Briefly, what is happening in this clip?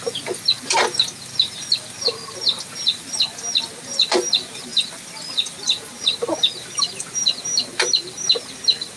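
Chickens.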